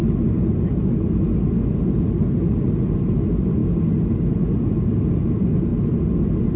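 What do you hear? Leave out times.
Cabin noise inside a Boeing 737-800 taxiing: a steady, even low rumble from the CFM56 engines at idle and the wheels rolling on the taxiway, with no rise in engine pitch.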